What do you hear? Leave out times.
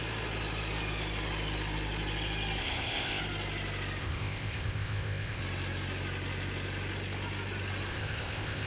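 Off-road 4x4 engine running with its revs rising and falling.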